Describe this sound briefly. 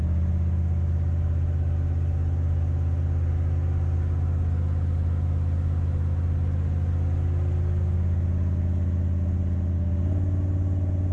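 Pickup truck engine and exhaust heard from inside the cab while driving, a loud steady drone.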